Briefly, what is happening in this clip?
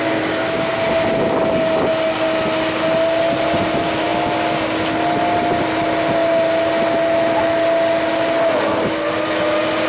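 Casagrande rotary piling rigs running, their engines and hydraulics making a steady drone with a steady high whine.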